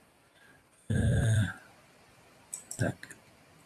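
A man's drawn-out hesitant 'eee' about a second in, then a few faint computer clicks near three seconds as a file is searched for on the computer.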